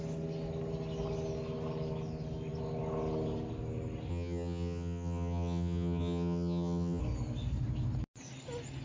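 A steady engine hum, giving way to a louder low rumble that builds over several seconds, with birds chirping faintly. The sound cuts off abruptly about eight seconds in and comes back quieter, with bird chirps more noticeable.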